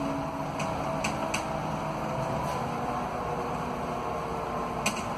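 Scania DC09 five-cylinder diesel of a K320UA articulated bus running with the bus under way, heard from inside the passenger cabin, with a steady whine from the hub-reduction rear axle. A few sharp rattling clicks come from the interior fittings.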